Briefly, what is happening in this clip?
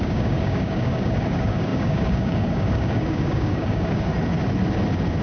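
Steady, unbroken drone of the survey aircraft's engine heard from on board, a low rumble with a constant hum and a faint high whine above it.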